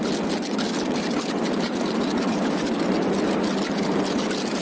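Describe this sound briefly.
Donkervoort D8 GTO RS's turbocharged Audi five-cylinder engine running at speed on track, heard from the open cockpit under a heavy, steady rush of wind on the microphone.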